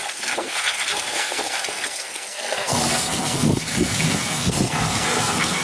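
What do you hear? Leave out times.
A garden hose spray nozzle shoots a jet of water onto a Ford 5.0 cast-iron engine block and pistons inside a steel barrel tank. It makes a steady hiss of spray and spatter as it rinses off the oily grime left by the hot soak.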